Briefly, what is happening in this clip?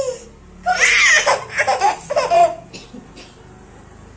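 A baby laughing in several bursts with short pauses between.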